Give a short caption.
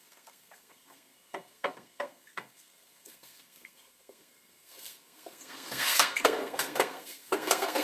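Kitchen handling noises from working a rolled sheet of laminated croissant dough on a work surface: scattered knocks and light clicks.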